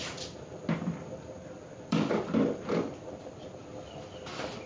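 Kitchen containers and utensils being handled on a counter: a few scattered knocks and clatters, the loudest pair about two seconds in, with some light rustling.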